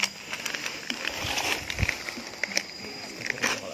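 Crinkling and crackling of a small paper bait-additive packet being handled and opened, with many short irregular clicks and a soft thump about two seconds in.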